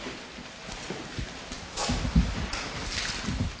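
A few footsteps on a hard floor in the second half, after a quiet stretch of room sound.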